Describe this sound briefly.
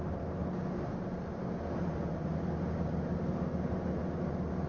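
Scania N230UD double-decker bus's five-cylinder diesel engine running hard at a steady speed, with road and body noise, heard inside the passenger saloon. The engine note holds steady.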